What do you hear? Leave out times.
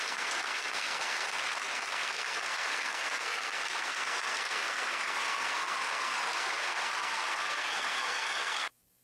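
A large audience applauding steadily in a hall, with a few whistles.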